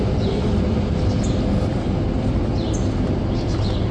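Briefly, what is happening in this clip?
Birds chirping.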